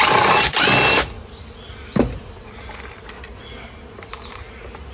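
Cordless impact driver running in two short bursts as it backs out screws, stopping about a second in. A single sharp knock follows about two seconds in.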